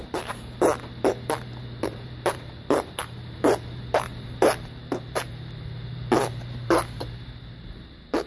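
A run of short, sharp clicks, irregular at about two or three a second, over a steady low hum.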